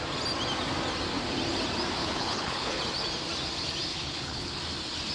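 A large flock of lesser whistling ducks calling together: a steady, dense chatter of many short, high whistles.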